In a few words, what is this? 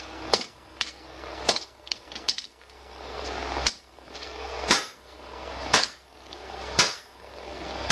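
hammer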